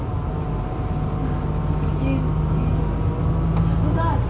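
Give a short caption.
City bus engine and running noise heard from inside the passenger cabin.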